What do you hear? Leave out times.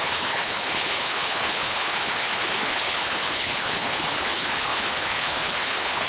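Rain falling steadily, an even hiss throughout.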